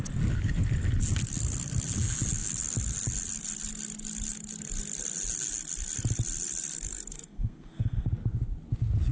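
Fixed-spool fishing reel buzzing steadily for about six seconds, then cutting off abruptly, while a hard-pulling fish is played on the rod. Wind rumbles on the microphone throughout.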